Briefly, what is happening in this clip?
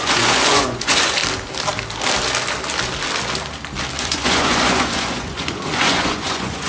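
Gift wrapping paper and a plastic shopping bag crinkling and rustling as presents are unwrapped by hand, in an uneven run of rustles.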